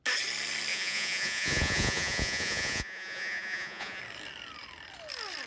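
Angle grinder with a cutoff disc starting up and running, cutting through the thin stainless-steel bridge tabs that join small parts for about a second. It is then released and winds down with a falling whine.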